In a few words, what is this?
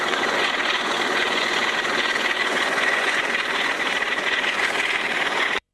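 diesel locomotive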